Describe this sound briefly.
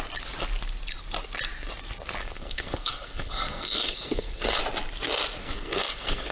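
Close-miked chewing of shell-on shrimp, with crisp, irregular crunches and crackles as the shells break between the teeth.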